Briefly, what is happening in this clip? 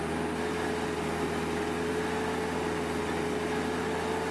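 Small truck's engine held at steady high revs as it tries to pull out of deep mud while being pushed.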